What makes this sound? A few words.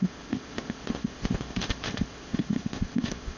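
computer mouse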